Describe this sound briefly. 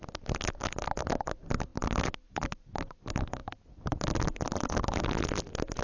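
Silicone-bristled ear pick brushed slowly into and around the grilles of a stereo recorder's two microphone capsules, giving close, rumbling scratches in uneven strokes with short pauses between them.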